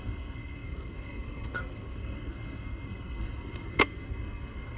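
Handling of a guitar and its hard case: a couple of faint clicks and one sharp metallic clink about four seconds in, over a steady low rumble.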